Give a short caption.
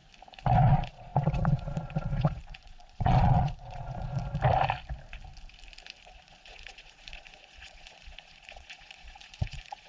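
Underwater camera sound on a spearfishing dive: muffled water and bubble gurgling in irregular bursts.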